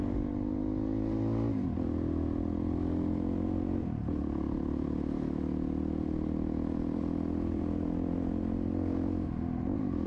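Small trail motorcycle engine running through a newly fitted budget aftermarket exhaust while riding. The engine note rises and drops at two upshifts, about two and four seconds in, then holds at a steady cruise.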